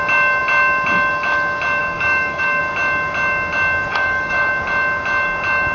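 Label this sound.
crossing bell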